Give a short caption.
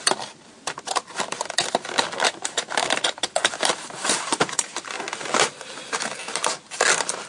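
A clear plastic blister pack on a cardboard backing card being cut and torn open by hand: irregular crinkling, crackling and tearing of stiff plastic and card.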